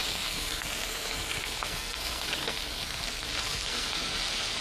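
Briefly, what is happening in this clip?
Beef bacon sizzling steadily on a Blackstone flat-top griddle, with a metal spatula now and then scraping and clinking against the steel cooking surface as the strips are pressed and moved.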